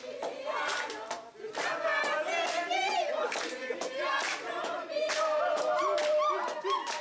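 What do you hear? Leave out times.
A large group singing and shouting together, with hand claps throughout.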